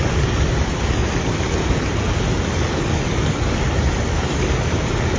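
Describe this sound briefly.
Steady rush of water pouring into a foam-covered river pool, mixed with wind buffeting the microphone.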